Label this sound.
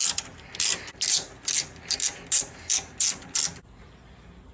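ratchet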